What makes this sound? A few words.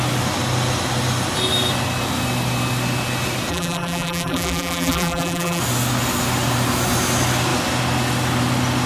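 excavator engine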